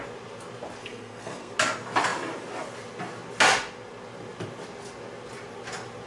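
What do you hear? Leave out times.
Pans and dishes clanking as they are moved and set down on a stovetop: a handful of separate sharp knocks.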